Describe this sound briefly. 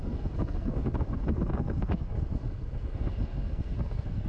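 Wind buffeting a vehicle-mounted action camera's microphone while an off-road vehicle drives a dirt trail, with tyre and engine rumble underneath.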